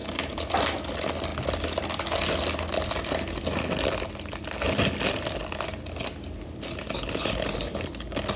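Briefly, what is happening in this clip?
Clear plastic zip-top bag crinkled and squeezed in the hands: soft, irregular crackling with a few louder crinkles scattered through.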